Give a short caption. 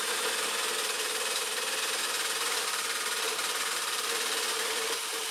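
Abrasive metal-cutting chop saw grinding through steel stock.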